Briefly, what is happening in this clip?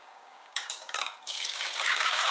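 Light drips and ticks.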